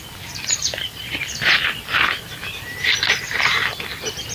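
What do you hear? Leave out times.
Small birds chirping and trilling faintly, many short high calls scattered throughout.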